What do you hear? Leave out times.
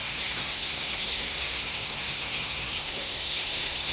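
Marinated beef strips sizzling steadily on a hot ridged grill pan.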